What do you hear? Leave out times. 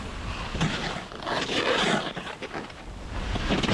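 Skis hissing and scraping down a steep snow face of fresh powder over hard ice, growing louder and fading in surges with each turn, with wind buffeting the helmet microphone.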